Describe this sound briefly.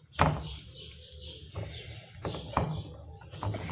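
Scattered knocks and clicks as the amplifier board is handled and taken apart.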